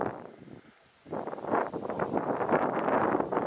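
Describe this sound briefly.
Gusty wind buffeting the microphone and rustling the grass: two long surges of rushing noise.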